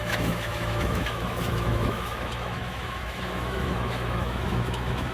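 Kubota M6040 SU tractor's four-cylinder diesel engine running steadily, working a plow through mud, with a few faint clicks over it.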